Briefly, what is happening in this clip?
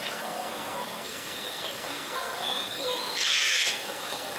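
Asian barred owlet giving harsh, hissing calls.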